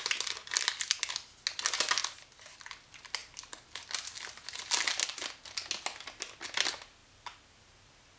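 Plastic wrapper of a protein bar crinkling in irregular bursts as it is pulled open, stopping about six and a half seconds in.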